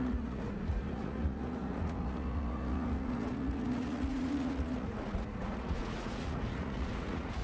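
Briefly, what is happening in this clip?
CFMoto 400NK parallel-twin motorcycle engine running under way.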